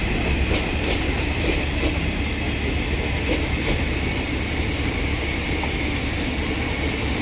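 Passenger coaches of the 14315 Bareilly–New Delhi Intercity Express rolling past on the track: a steady low rumble with wheels clicking over rail joints, the clicks growing fainter in the second half.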